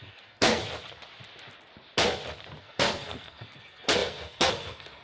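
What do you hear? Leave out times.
Shots from scoped AR-style semi-automatic rifles fired prone off bipods in a shooting-shed stage, each a sharp crack with a short ring.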